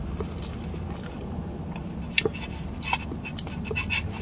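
A person chewing food close to the microphone: faint at first, then a scatter of short mouth clicks from about halfway through.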